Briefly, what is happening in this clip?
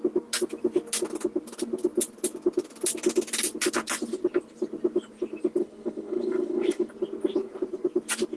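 Scattered faint clicks and light metal clinks of small parts being handled and fitted on a floor jack's hydraulic pump unit, over a low steady hum.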